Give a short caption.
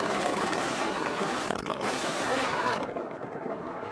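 Muffled aircraft cabin hum with a few clicks.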